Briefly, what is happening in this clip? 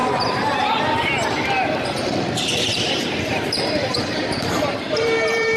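Basketball game in an echoing gym: a ball bouncing on the hardwood, sharp knocks, and players' and spectators' voices.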